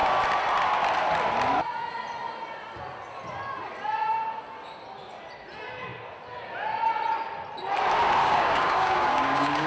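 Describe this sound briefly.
Game sounds in a gym: a basketball dribbling on the hardwood court and voices shouting.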